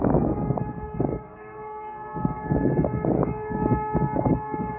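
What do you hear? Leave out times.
Civil defence siren sounding in its monthly test.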